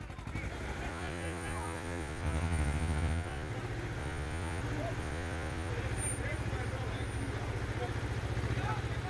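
Diesel engines of an Ursus C-335 and an IMT 533 De Luxe tractor idling with a steady low, rapidly pulsing rumble that rises briefly about two and a half seconds in. Crowd chatter runs under it.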